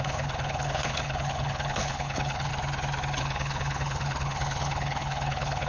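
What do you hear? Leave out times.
Lorry engine idling steadily with an even low pulse. A few short sharp thuds come over it as heavy oil palm fruit bunches are thrown onto the lorry bed.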